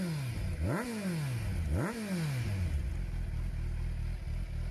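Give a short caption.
2020 Kawasaki Ninja 1000SX's inline-four engine running through a de-cat exhaust: idling.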